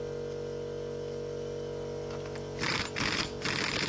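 A power tool running in three short bursts starting about three seconds in, the last and longest about a second, driving the screw of a homemade coil-spring compressor as it squeezes a car coil spring. A steady hum sits underneath.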